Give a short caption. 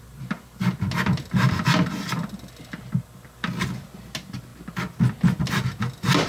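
A small, very sharp knife slicing a peeled potato into thin slices on a small cutting board: irregular scraping strokes with sharp clicks.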